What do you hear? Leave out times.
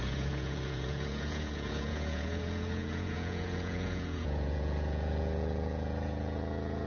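Cummins N14 inline-six marine diesel engine running hard under throttle, its note climbing slowly as it picks up speed.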